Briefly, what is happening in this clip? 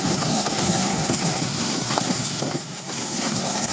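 Electric mobility-scooter drive motor running steadily as the small car pushes through tall grass and brambles, with vegetation brushing along its body.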